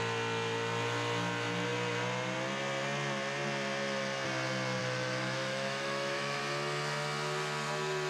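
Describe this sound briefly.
Pro Stock four-wheel-drive pulling truck's engine at full throttle, dragging the weight sled down the track.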